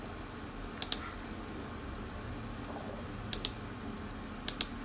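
Computer mouse clicking: three quick pairs of sharp clicks, about a second in, around three and a half seconds in and near the end, over a faint low room hum.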